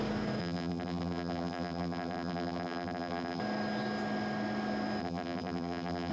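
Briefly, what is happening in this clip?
Steady electrical hum with a faint high whine.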